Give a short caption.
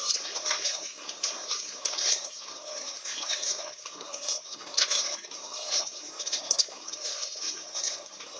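Electrolux LT13B top-loading washing machine agitating a load in soapy water during the wash cycle: continuous sloshing and splashing as the agitator swings back and forth, over a pulsing motor hum.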